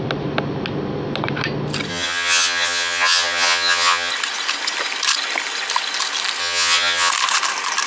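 A few sharp clicks over a low hum, then, about two seconds in, a steady hiss with scattered crackles and rustles as plastic food containers are handled in a freezer compartment.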